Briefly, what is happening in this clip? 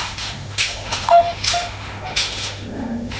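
Go stones clicking: a scatter of light, sharp clicks of stones set on wooden boards and handled in their bowls, over a faint low hum.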